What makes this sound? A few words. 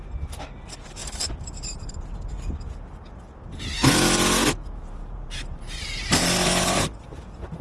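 power drill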